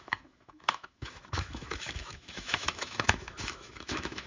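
Plastic DVD case and its paper cover artwork being handled and crinkled: a few sharp clicks at first, then a run of rustling and clicking from about one and a half seconds in.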